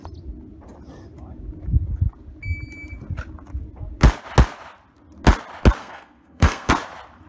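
A shot timer's start beep about two seconds in, then a Glock 17 Gen 4 9mm pistol firing six shots in three quick pairs, two rounds on each of three targets.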